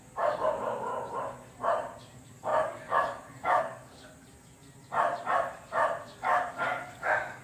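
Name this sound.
dog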